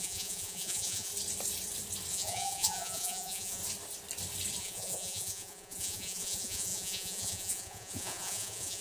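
Running water from a tap or shower, a steady hiss that dips briefly twice, about five and a half and seven and a half seconds in.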